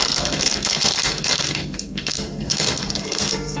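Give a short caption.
Thin clear plastic sleeve crinkling as hands handle it.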